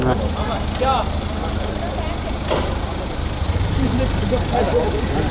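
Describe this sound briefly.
A car engine idling close by, a steady low rumble.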